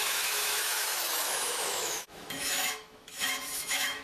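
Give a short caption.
Hand-held electric drill boring a half-inch hole through quarter-inch steel plate with a cobalt bit: a loud, steady grinding scrape, with the motor's pitch sagging and recovering under load.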